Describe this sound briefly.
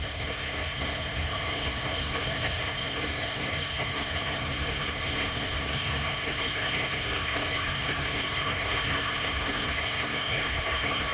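Steady, even rush of tap water running through a water-jet vacuum pump and the condenser's cooling line while the vacuum distillation runs.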